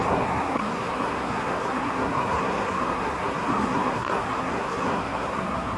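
Steady outdoor background noise with a few faint, short high chirps and one sharp click about four seconds in.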